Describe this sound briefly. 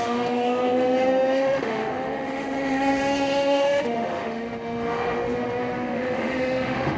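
Race car engines running at speed, their pitch rising and falling again and again as cars go by, over a steady drone.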